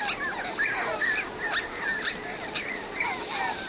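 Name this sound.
birds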